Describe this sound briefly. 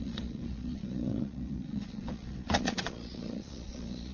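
A cat scuffling after a mouse in a red plastic basket: sharp clicks and rattles.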